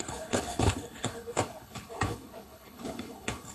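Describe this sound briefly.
A cat pawing and turning in a padded fabric pet bed, making a dozen or so irregular sharp taps and scratches.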